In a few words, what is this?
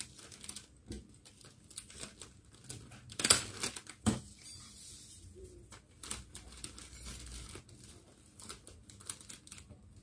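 cellophane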